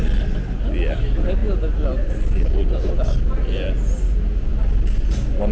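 Conversational speech over a steady low rumble.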